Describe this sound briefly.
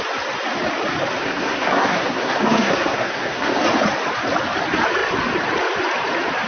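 Shallow stream running over rocks, a steady rush of water.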